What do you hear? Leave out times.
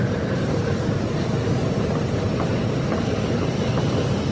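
Tsukuba Express electric train running at speed, heard from inside the driver's cab and sped up to double speed: a steady running noise of wheels on rails.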